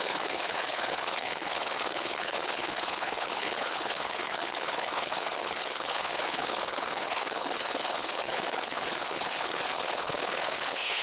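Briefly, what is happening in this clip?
Rebar bending machine running with a steady, rapid mechanical clatter from its drive.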